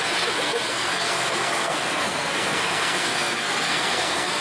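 Amtrak stainless-steel passenger cars passing close at speed: a steady rush of wheels on rail and air noise, with no let-up.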